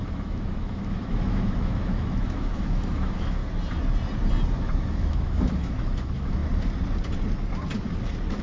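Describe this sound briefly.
Diesel engine of a Mercedes-Benz concrete mixer truck running steadily.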